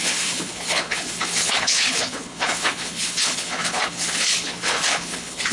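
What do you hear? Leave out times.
Sheets of paper rustling and sliding as they are shuffled and sorted by hand, in irregular short rustles with the odd knock.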